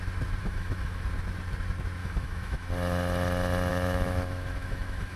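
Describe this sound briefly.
Nissan Sunny B11 1.5 GL's four-cylinder engine heard at the exhaust while driving.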